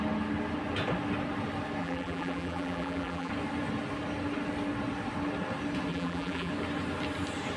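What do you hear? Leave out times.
Komatsu PC200 hydraulic excavator's diesel engine running with a steady hum while the machine digs.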